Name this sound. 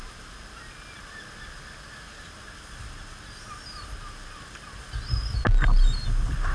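gull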